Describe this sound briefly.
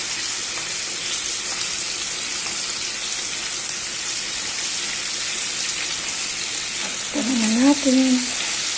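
Flour-dredged chicken wings frying in hot oil in a pan, a steady, even sizzle.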